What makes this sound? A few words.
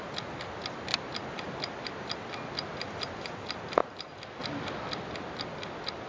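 clockwork timer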